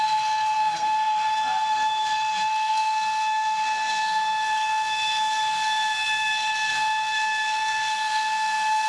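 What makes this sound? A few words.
train whistle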